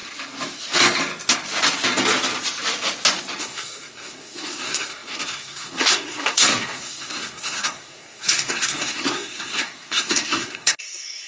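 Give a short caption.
Irregular clatter of objects being handled: a string of knocks, clinks and scrapes.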